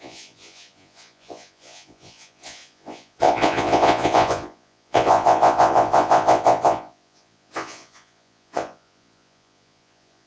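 Sticky butter, coconut and condensed-milk mass being mixed in a plastic bowl. It starts with soft, uneven squishing strokes, then comes two loud spells of fast, even stirring strokes, about eight a second. Two single knocks follow near the end.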